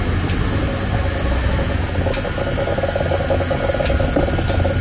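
Coolant gurgling and hissing in the expansion tank of a warm Honda VFR, over the steady hum of its idling engine, with one sharp click about four seconds in. The bubbling is air coming through the cooling system rather than the coolant boiling, though the level in the tank is up.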